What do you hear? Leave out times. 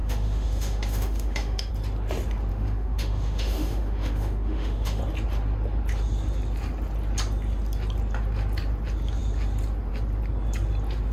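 A person eating noodle soup: slurping rice noodles and broth and chewing, with scattered clicks of chopsticks and a spoon against the bowl, over a steady low hum.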